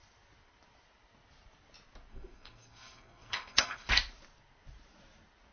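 Magazine pages handled on a wooden tabletop: faint paper shuffling, then two sharp taps close together about three and a half seconds in as a page is set down on the table.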